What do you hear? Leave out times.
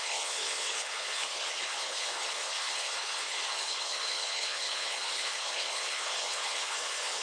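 Portable jobsite table saw running with a steady motor whine, ripping boards of solid timber.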